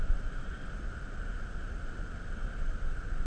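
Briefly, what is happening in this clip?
Wind rumbling on the microphone over a steady hiss, with a few faint clicks.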